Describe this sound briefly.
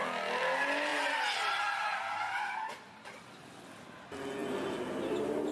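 Ford Mustang engine revving hard in three long runs, its pitch climbing and falling, with tyres skidding as the car slides sideways. The engine drops back between the runs.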